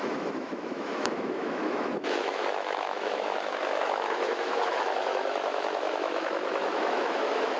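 Steady rushing deck noise aboard a ship, wind and machinery over a camcorder microphone. There is a sharp click about a second in and a brief break a second later, where the recording cuts.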